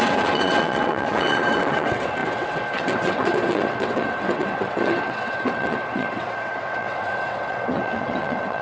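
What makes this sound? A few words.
freight train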